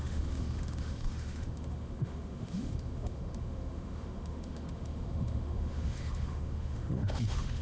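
Steady low rumble of wind and water around a fishing kayak at sea, with scattered small clicks and knocks from handling the tackle and a couple of brief rustling bursts.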